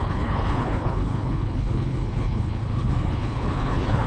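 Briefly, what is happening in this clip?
Motorcycle engine running at road speed over a steady rushing noise.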